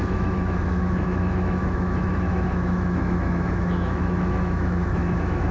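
Snowmobile engine running at a steady pitch while the machine is ridden at an even speed.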